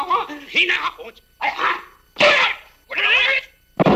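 Men's voices giving short wordless shouts and exclamations in about five bursts, the loudest about halfway through.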